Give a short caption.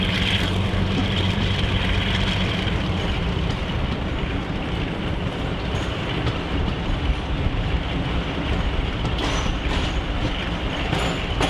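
Class 42 Warship diesel-hydraulic D821's twin Maybach diesel engines working under power as the locomotive pulls its train along.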